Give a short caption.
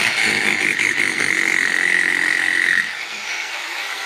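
Bosch 11E electric demolition breaker hammering its chisel into packed earth and rubble: a high motor whine over rapid hammering. It runs in several bursts with short pauses, as the tool is worked and repositioned.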